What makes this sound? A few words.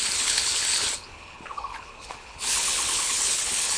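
spray paint can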